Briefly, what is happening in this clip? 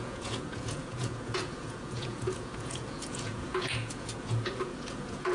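Uncapping fork's metal tines scraping and scratching through the wax cappings of a honey frame in short, irregular strokes, with a low hum underneath.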